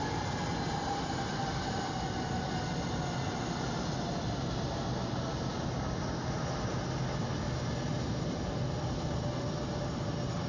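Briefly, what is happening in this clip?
Boeing C-17 Globemaster III's four Pratt & Whitney F117 turbofan engines running as the aircraft taxis.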